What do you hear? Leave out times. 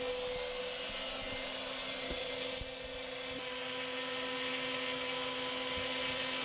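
DeWalt trim router on an X-Carve CNC machine cutting plywood, with a shop vacuum pulling dust through the hose on the router's dust shoe.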